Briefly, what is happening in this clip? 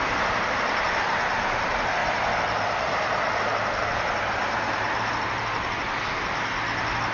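Boeing 777-200ER airliner landing, its twin jet engines making a steady rushing noise.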